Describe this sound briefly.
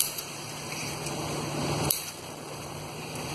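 Bonsai scissors snipping through pepper-plant stems.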